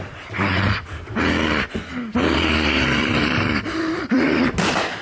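A person grunting and yelling in wordless, strained cries during a mock fight, one cry held for about a second and a half in the middle, the loudest one near the end.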